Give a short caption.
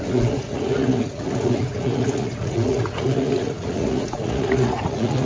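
Electrolux LQ11 Turbo Flex top-load washing machine agitating a load of bedding and towels in water.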